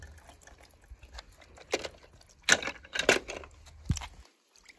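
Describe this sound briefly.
Water dripping and splashing.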